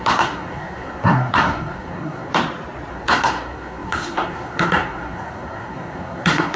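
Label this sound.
plastic scraper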